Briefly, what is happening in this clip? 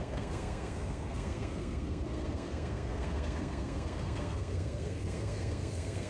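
Freight cars of a long mixed manifest train (covered hoppers, boxcars and tank cars) rolling past. Their steel wheels run on the rails in a steady low rumble, with faint higher streaks here and there.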